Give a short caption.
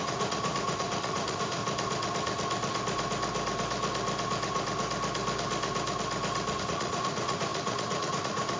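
CNY E900 computerized embroidery machine stitching a design: a fast, steady clatter of needle strokes as the hoop carriage shifts the fabric, with a steady high whine running under it.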